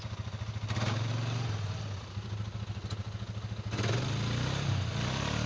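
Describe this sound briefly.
Quad bike (ATV) engines working under load through deep mud. The engine note rises and falls again and again as the throttle is opened and eased off.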